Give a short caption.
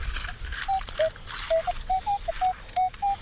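Minelab Equinox 800 metal detector sounding a target.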